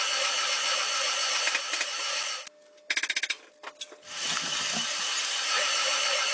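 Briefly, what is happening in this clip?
Compressed air hissing from a hand-held air nozzle in two long blasts.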